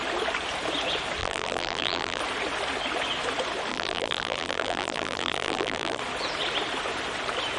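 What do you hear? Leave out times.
Steady, even rushing noise with faint scattered flecks, like running water, throughout.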